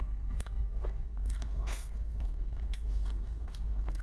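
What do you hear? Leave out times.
Close-miked chewing of soft purple rice bread with cream filling: irregular small mouth clicks and smacks, over a steady low hum.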